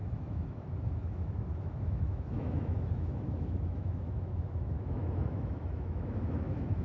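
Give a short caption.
Wind buffeting the microphone over choppy open water, a steady low rumble with a hiss on top, no engine note standing out.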